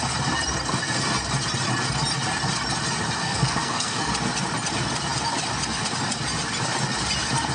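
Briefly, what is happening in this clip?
Live experimental noise performance: a loud, dense, steady wash of noise over a pulsing low rumble.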